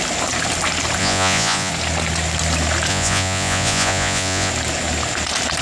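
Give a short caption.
Small river fish deep-frying in hot oil: a steady sizzle scattered with many small pops and crackles as the fish crisp up.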